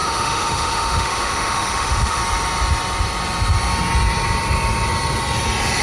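A steady mechanical whir with a few faint high tones running through it, and a handful of dull low knocks between about two and four seconds in.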